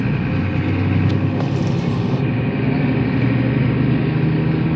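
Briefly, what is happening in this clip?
Mercedes-Benz Citaro II city bus heard from inside the cabin while it drives: engine running under road and cabin noise, its note changing pitch several times as the bus's speed changes.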